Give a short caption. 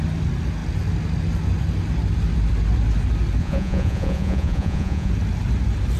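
Steady low drone of slow-moving vehicle engines as flower-covered parade floats roll past.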